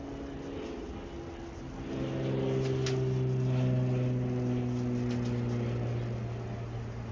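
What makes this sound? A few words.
motor hum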